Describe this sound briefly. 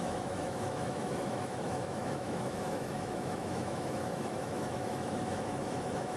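Leather laser cutting machine running while it cuts: a steady rushing noise with a constant mid-pitched hum through it.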